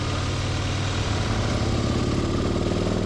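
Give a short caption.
Harley-Davidson touring motorcycle's engine running while riding, recorded from a camera mounted low on the bike.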